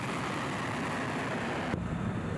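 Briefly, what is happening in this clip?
F-35B jet engine noise, loud and steady, as the jet hovers and climbs away.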